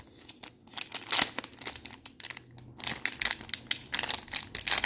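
Foil wrapper of a Topps Chrome trading-card pack crinkling and tearing as it is ripped open by hand: a dense, uneven run of sharp crackles that starts suddenly and is loudest in the second half.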